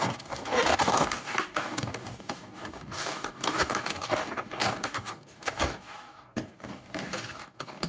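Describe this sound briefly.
Plastic toy packaging being opened and unwrapped by hand.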